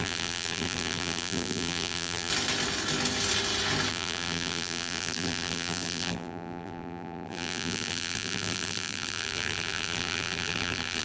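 Stick (arc) welder crackling as the electrode burns onto steel plate and pipe, over a steady low hum. The arc breaks off for about a second just past the middle, then is struck again and crackles on.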